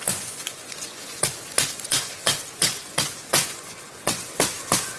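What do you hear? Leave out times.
Ed Martin MK7 fixed-blade bushcraft knife chopping into the trunk of a thin sapling.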